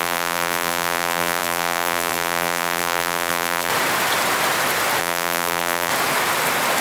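Strong stream of water from an outdoor shower splashing steadily onto a person and the ground.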